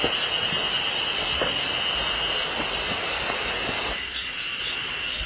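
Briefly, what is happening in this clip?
Insects chirring in the forest.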